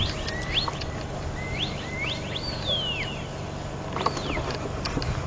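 Herding whistle commands to a working border collie: a run of short rising whistles, then a long whistle that rises and falls, and another rise-and-fall about four seconds in, over a steady low rumble.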